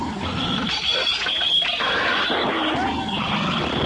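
Experimental tape-collage sound: a dense, shifting layer of noises with short wavering pitch glides, over a thin high steady tone that fades out about halfway through.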